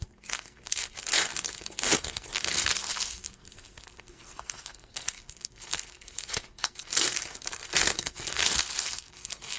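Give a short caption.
Foil trading-card pack wrappers crinkling in irregular bursts as they are handled and torn open by hand.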